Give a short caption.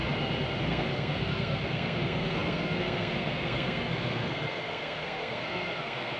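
Cabin sound of a city bus running, from its Cummins ISB6.7 diesel engine with Voith automatic gearbox.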